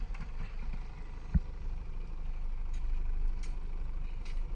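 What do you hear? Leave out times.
Boat engine idling steadily, with several sharp knocks and clicks of spearfishing gear handled on the deck.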